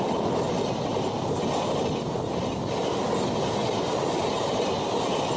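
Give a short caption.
Coaches of an Indian Railways express train passing close by at speed.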